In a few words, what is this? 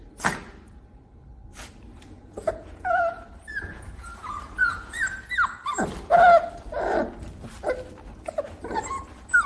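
puppy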